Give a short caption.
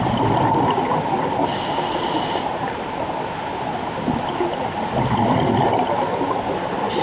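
Scuba breathing heard underwater through a regulator.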